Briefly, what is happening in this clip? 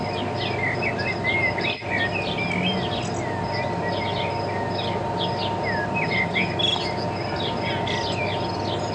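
Many small birds chirping and twittering, short rising and falling calls that come thick and fast throughout, over a steady hum.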